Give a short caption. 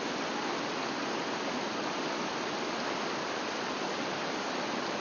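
Water from a burst water main rushing and cascading over a kerb and down a landscaped slope.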